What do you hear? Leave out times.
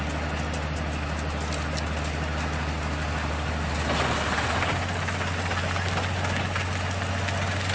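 Heavy diesel engine of a railway snow-clearing train running with a steady low drone.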